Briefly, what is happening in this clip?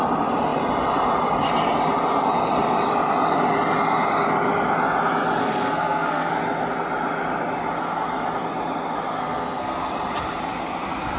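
G-scale model diesel locomotives running on outdoor track, a steady mechanical hum of motors and wheels on rails.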